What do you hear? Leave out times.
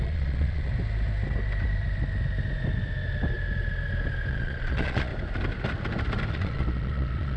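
Motorcycle engine running at a steady cruise, heard from the saddle with road and wind noise.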